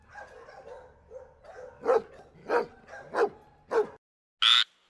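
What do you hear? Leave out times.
A run of animal calls.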